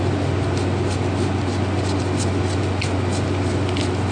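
A deck of cards being shuffled by hand: soft, scattered papery flicks and clicks, the sharpest about three seconds in and a cluster near the end, over a steady low hum.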